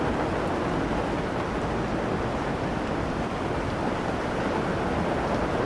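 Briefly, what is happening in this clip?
Heavy downpour of rain falling on forest foliage, a steady, even hiss throughout.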